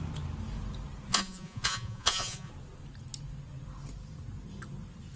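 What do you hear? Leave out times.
Metal spoon and fork clicking against the dish while eating noodle soup.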